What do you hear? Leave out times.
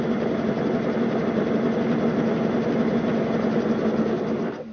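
Electric home sewing machine stitching a diagonal seam through three layers of flannel.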